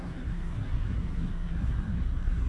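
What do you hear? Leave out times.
Steady low rumble and handling noise from a camera carried while walking.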